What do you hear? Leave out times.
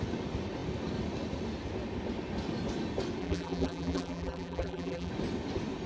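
Red air-conditioned LHB passenger coaches rolling slowly past on their steel wheels.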